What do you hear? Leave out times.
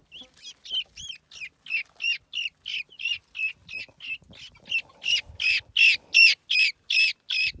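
Guinea fowl calling.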